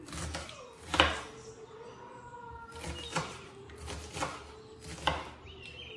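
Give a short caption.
Kitchen knife chopping an onion finely on a bamboo cutting board: irregular taps of the blade on the wood, with a few louder strikes among them.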